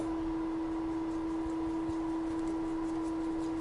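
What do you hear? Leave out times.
A steady mid-pitched hum with a fainter higher overtone.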